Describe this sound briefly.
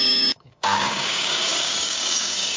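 Table saw ripping pine blocks: a steady motor hum under the rasp of the blade cutting through the wood.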